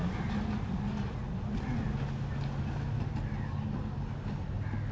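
Jet-ski and speedboat engines running out on the lake, a steady drone that shifts in pitch as they race, with crowd chatter.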